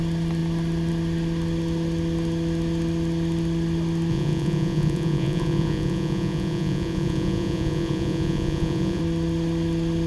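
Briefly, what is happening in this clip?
Steady, loud drone of the Short SC.7 Skyvan's twin turboprop engines and propellers heard inside the cabin in flight, a constant low hum with a few steady tones.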